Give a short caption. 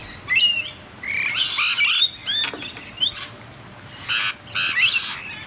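A group of rainbow lorikeets screeching and chattering at close range, in short shrill bursts with brief pauses between them.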